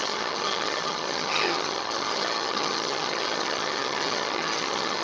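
Steady, even mechanical noise.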